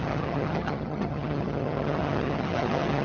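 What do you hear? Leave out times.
Roller coaster in motion from a front-seat rider's view: a loud, steady rush of wind over the microphone mixed with the train rumbling along the track.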